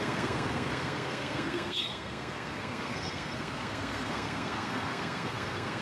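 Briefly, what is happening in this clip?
Street traffic noise: a steady mix of vehicle engines and road noise.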